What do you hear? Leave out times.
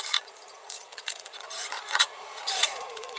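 Scattered light clicks, clinks and knocks from hands handling flat-pack cabinet parts and metal screws.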